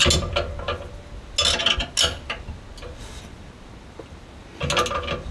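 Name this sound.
ratchet wrench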